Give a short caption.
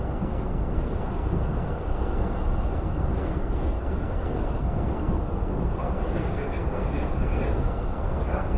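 Electric commuter train running at speed, heard inside the passenger car.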